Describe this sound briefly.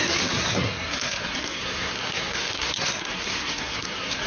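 Clear plastic wrapping film crinkling and crackling, with scattered sharp crackles, as film-wrapped towel packs are handled.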